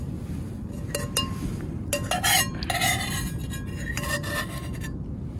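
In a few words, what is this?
slurping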